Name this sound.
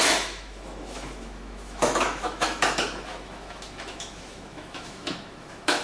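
scooter parts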